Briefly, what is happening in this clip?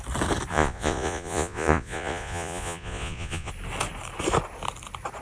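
Scissors cutting through batik fabric backed with a stiff double-sided fusible: a faint, irregular run of snips and crunches.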